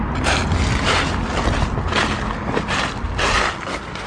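Footsteps crunching on dry leaves, about five steps at a walking pace.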